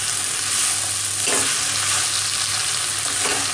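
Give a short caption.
Chopped mixed vegetables (cabbage, carrot, capsicum, peas) sizzling in a nonstick kadai as a plastic spatula stirs and tosses them, with a few short scrapes of the spatula against the pan.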